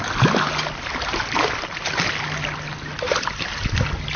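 Water splashing and trickling in a shallow stream as a hooked trout is played and landed by hand, with irregular splashes throughout.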